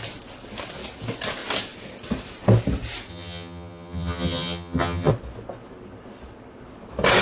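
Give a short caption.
Cardboard card box being handled and opened: scattered taps, knocks and scrapes as the lid is worked off and the inner box pulled out.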